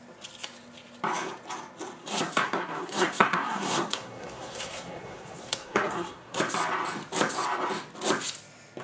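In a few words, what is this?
scissors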